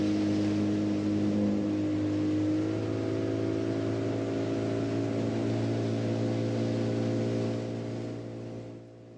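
Boat's outboard motor running at a steady speed, a constant low hum with several held tones above it, dropping in level near the end.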